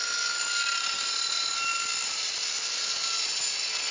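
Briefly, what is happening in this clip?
Evolution R210SMS sliding mitre saw's 1500 W motor and multi-purpose blade cutting through steel Unistrut channel.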